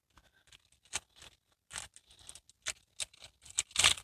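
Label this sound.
plastic bag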